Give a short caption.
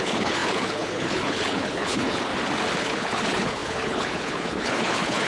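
Kayak paddles splashing and water rushing along the hulls of racing kayaks, a steady wash of water noise broken by irregular strokes.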